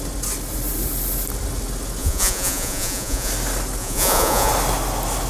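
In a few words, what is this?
hum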